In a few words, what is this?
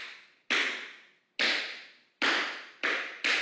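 tap shoes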